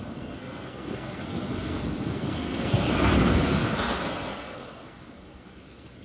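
Ocean surf on a sand beach: a wave breaks and washes up the shore, building to its loudest about three seconds in, then falling away.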